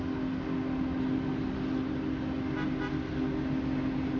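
Union Pacific 4014 Big Boy's steam whistle blowing one long chord over the rumble of the departing locomotive.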